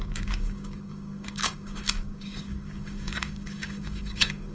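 A handful of short crackles and clicks, spaced about a second apart, as heat-resistant tape and sublimation paper are peeled off and handled on a freshly pressed metal bookmark. A faint steady hum runs underneath.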